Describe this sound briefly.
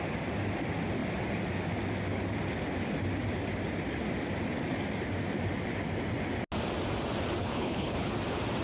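Shallow rocky stream rushing and splashing over small cascades between boulders, a steady, even rush of water.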